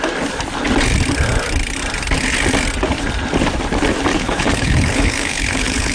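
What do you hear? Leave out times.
Mountain bike ridden over rock and dirt singletrack: tyres crunching and the bike's chain and frame rattling and knocking over bumps, under rumbling wind noise on the microphone.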